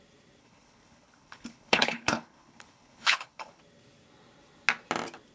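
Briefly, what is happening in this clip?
Hard plastic clacks and taps as 3D-printed centrifuge adapter tubes are handled and knocked together and a test tube is pulled out of one. There are several sharp knocks.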